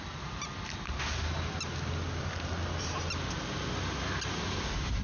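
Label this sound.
squeaky shoes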